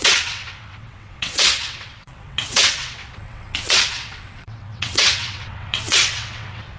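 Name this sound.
whoosh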